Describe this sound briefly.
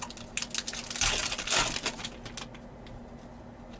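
Trading-card pack wrappers and cards being handled: crinkling rustles with scattered light clicks.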